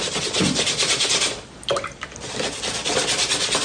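Paintbrush loaded with blue paint scrubbing back and forth across a sheet of paper on a wall, a fast run of rubbing strokes that stops briefly about halfway through.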